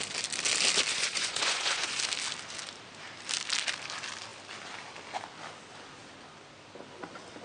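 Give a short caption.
Thin plastic wrapping being torn and crumpled off a new panel air filter.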